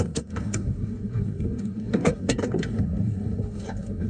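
Boat engine running with a steady hum, with a series of sharp clicks and knocks over it, bunched in the first second and again around two seconds in.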